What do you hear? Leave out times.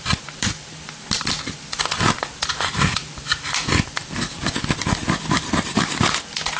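A small flat tool scraping and breaking up pressed highlighter powder in a plastic compact palette.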